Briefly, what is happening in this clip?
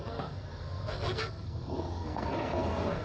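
Skateboard wheels rolling on concrete, with sharp clacks of the board popping and landing again and again as tricks are done around a metal rail. The sound breaks off abruptly a few times as one clip cuts to the next.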